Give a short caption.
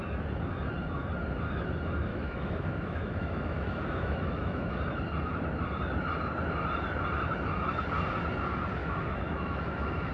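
Freight train cars rolling past with a steady rumble of wheels on rail.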